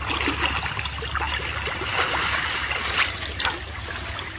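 Pond water sloshing and splashing as men wade through it, dragging a fishing net, with many small irregular splashes over a steady low rumble.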